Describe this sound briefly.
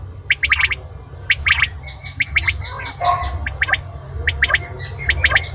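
Common quail (batair) calling, a quick run of short, sharp notes repeated over and over, with a low steady hum underneath.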